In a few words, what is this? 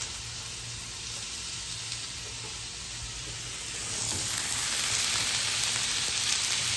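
frying food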